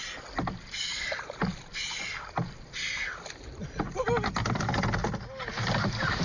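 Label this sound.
canoe paddling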